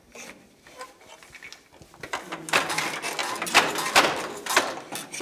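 Traditional wooden hand loom weaving linen: a run of wooden knocks and rattles from the batten and shuttle, about one a second, starting about two seconds in after a few faint clicks.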